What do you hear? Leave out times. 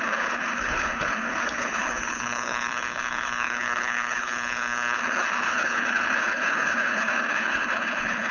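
Radio static.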